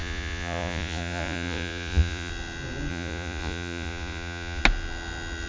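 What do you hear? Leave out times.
Steady electrical hum.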